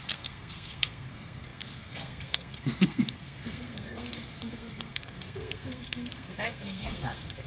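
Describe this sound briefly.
Scissors snipping and small dressing pieces being handled, giving a few light, sharp clicks and rustles.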